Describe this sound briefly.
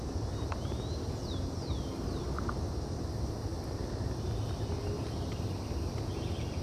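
Woodland ambience: a steady high insect drone.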